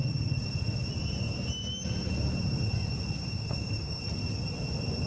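A steady high-pitched whine at two pitches, stepping briefly higher about one and a half seconds in, over a steady low rumble.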